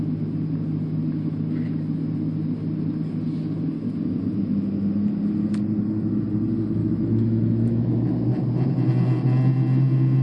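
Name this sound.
jet engine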